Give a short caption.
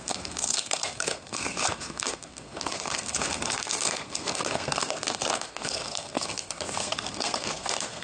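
Wax-paper trading card pack wrappers being torn open and crinkled by hand.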